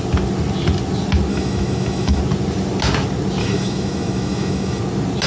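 Scattered sharp clicks and taps from pastry dough and kitchen utensils being handled on a plastic cutting board, about five in all, the loudest about two and a half seconds in and another near the end, over a steady low hum.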